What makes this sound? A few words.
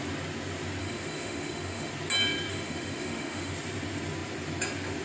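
cookware clink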